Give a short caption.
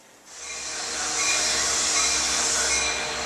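Amtrak F59PHI diesel passenger locomotive arriving.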